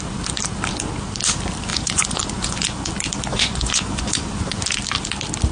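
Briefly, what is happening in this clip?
Wooden spatula stirring and creaming softened butter in a glass bowl.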